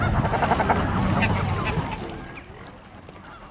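A flock of waterfowl calling on a pond, with honking and quacking, louder in the first two seconds and fading away toward the end.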